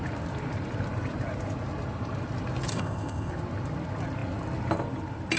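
Thick goulash bubbling steadily as it simmers in a frying pan, with a few sharp clicks in the second half, the loudest near the end.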